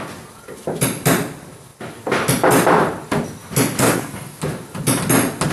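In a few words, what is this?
hammer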